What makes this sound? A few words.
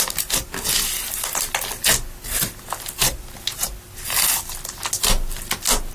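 slime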